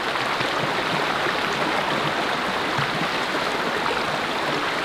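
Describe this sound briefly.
Steady rush of a shallow, rocky river flowing.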